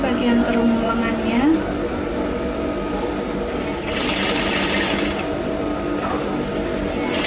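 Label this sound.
sewing machine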